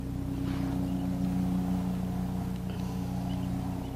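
Steady droning hum of a running motor, holding one pitch throughout.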